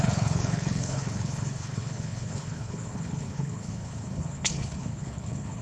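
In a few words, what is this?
vehicle engine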